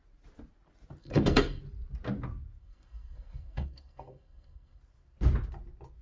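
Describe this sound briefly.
A wooden interior closet door opened by its knob.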